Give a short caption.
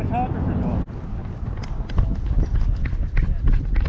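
A GoPro worn by a running dog.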